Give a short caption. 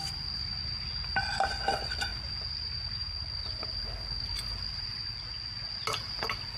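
A steady, high, unbroken insect drone, with a few sharp clicks and knocks over it.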